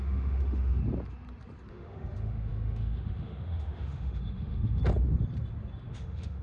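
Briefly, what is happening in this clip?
Car running, heard from inside the cabin: an uneven low engine and road rumble.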